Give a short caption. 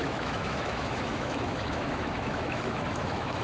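Small river running steadily over a shallow, rippled stretch: an even rush of flowing water.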